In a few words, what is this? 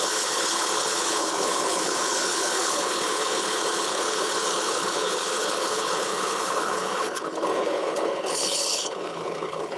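chop saw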